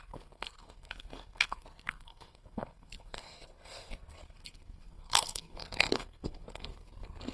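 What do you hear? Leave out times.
Close-miked chewing and crunching of crisp fuchka (panipuri) shells: irregular crackly crunches and mouth sounds throughout.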